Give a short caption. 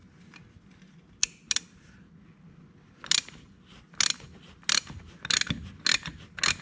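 Hand ratchet clicking as it unscrews the drain plug of an excavator's final drive.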